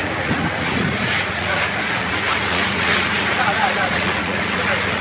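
Motorboat running steadily while underway: a constant low engine hum with wind and water noise over it, and people's voices in the background at times.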